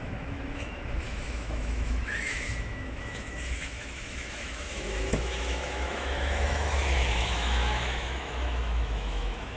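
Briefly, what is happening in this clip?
City street traffic: a steady rumble of road vehicles, with cars swelling louder as they pass several times.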